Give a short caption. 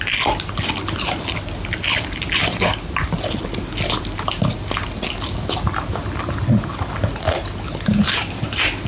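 A Staffordshire Bull Terrier biting and chewing a stick of raw celery: irregular crisp crunches.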